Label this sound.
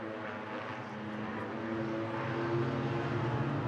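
race car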